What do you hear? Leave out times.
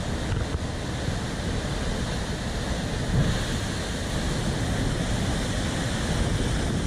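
Big ocean waves breaking against coastal rocks: a loud, continuous rushing of surf and white water that swells a little at times, with wind buffeting the microphone.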